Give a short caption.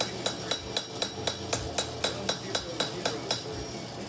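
Hand hammer forging a hot knife blade on a steel post anvil.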